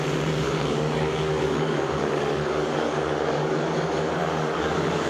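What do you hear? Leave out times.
Pack of 500 cc single-cylinder speedway motorcycles racing, their engines droning together with the pitch rising and falling over and over.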